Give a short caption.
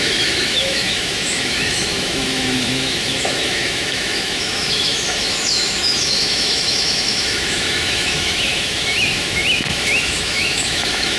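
Songbirds singing: scattered short chirps and a couple of brief high trills, over a steady low outdoor rumble.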